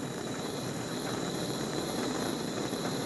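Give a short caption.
Handheld propane torch burning steadily, its flame playing on a small steel disc.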